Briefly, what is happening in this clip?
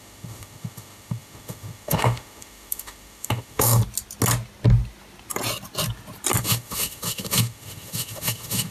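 Small metal tool and fingers scraping and ticking on the opened mechanism of a Sony WM-FX811 cassette Walkman while the belt grooves of the capstan flywheel and motor pulley are cleaned.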